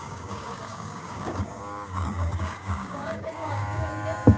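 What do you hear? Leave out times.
Small cordless rotary tool with a wire brush bit running and scrubbing rust off a steel turnbuckle.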